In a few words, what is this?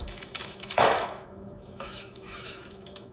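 mold and glass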